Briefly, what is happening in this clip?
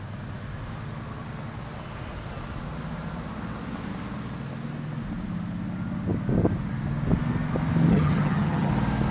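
Steady low rumble of wind on the microphone and road traffic while riding along a roadside sidewalk.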